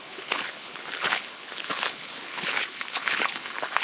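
Footsteps crunching on a dirt trail, a faint step roughly every three-quarters of a second.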